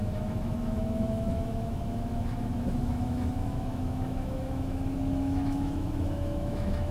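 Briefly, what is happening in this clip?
Cabin sound of a JR Central 383 series electric train accelerating out of a station: the traction motors' whine climbs steadily in pitch as it gathers speed, over a low rumble of the wheels on the rails.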